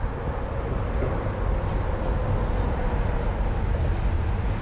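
Steady traffic noise from a highway overpass, with a faint drone that slowly falls a little in pitch over the first few seconds.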